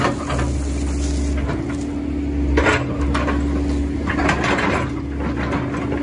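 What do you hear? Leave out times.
2006 Cat 312C L excavator's Cat 3064T diesel engine running steadily while the machine digs and dumps dirt. Scattered clatter and thumps of falling dirt and the bucket sound over it.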